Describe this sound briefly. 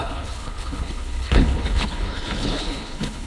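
Scattered thuds of a climber moving on an overhanging indoor bouldering wall.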